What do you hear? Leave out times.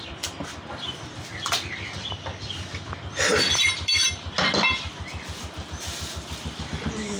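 A steady low pulsing of an engine running, under handling noise from a meat stall.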